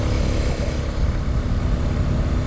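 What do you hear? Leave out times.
Small 49cc four-stroke engine of a motorized bicycle running steadily while riding, being broken in, under heavy wind buffeting on the microphone.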